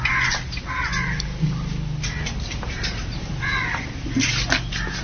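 A bird cawing in short calls, about four times, over a steady low hum, with a few sharp knocks.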